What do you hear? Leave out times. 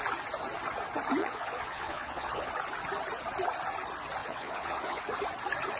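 Shallow creek running over a riffled bed: a steady babble of flowing water with small splashes throughout.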